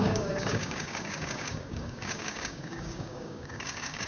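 Several rapid bursts of camera shutters clicking during a posed photo opportunity, over low murmuring voices.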